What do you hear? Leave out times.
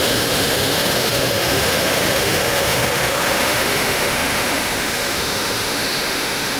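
A rug-cleaning machine's motor spins up and runs steadily with a loud rushing noise like a vacuum.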